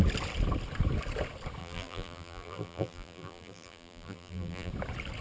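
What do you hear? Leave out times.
A kayak being paddled through water thick with lily pads: paddle splashes and water swishing along the hull.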